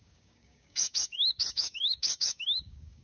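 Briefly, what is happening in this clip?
Gelatik batu (cinereous tit) singing as a lure call.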